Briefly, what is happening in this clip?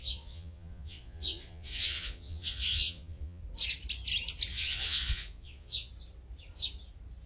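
Small songbirds chirping and twittering in dense overlapping bouts, with short lulls between them.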